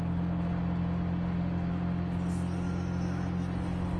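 Car engine running at a steady cruise while driving, a loud, even low drone.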